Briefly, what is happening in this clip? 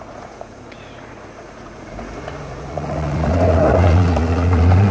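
Jeep Wrangler driving past.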